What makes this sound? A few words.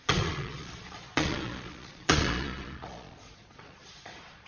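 boxing gloves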